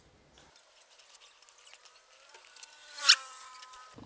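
Barred metal gate creaking as it is swung open: faint ticks and clicks, then about three seconds in a sharp click and a short squeal from the hinges.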